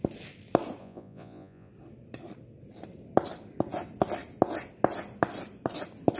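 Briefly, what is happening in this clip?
A spoon clinking and knocking against a dish as masala is spooned onto butter-fried idlis. A few scattered knocks.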